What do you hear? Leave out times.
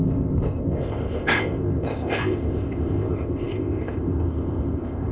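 Steady low rumble of a Boeing 787-10 airliner's jet engines passing high overhead, with a few brief faint scratches and clicks on top.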